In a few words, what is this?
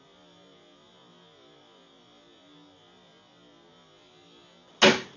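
autoinjector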